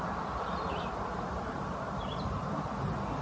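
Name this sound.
bird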